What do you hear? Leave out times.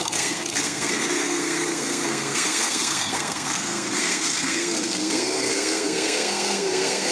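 Lifted mud-bog truck engines running and revving as the trucks plough through a deep mud pit.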